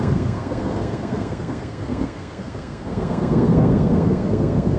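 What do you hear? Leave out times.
Thunderstorm with steady rain falling.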